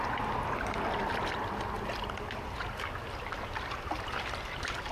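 Small waves lapping and splashing against shoreline rocks: a steady watery rush with scattered small clicks and splashes.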